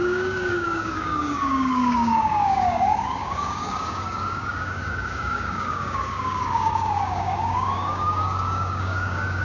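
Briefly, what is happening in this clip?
Emergency vehicle siren on a slow wail.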